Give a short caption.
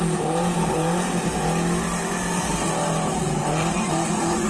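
Small pickup truck's engine revving hard as it drifts on grass, its pitch held high and wavering up and down.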